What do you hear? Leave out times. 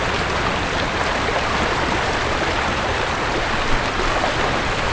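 Steady rushing noise of flowing river water.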